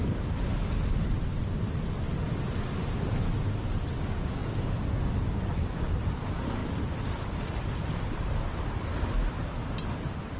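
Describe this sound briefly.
Sea surf washing against a rocky shore, with wind buffeting the microphone. A couple of brief knocks stand out.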